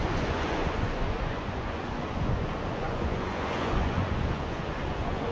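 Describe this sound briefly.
Sea waves washing onto a beach, the surf swelling and easing, with wind rumbling on the microphone.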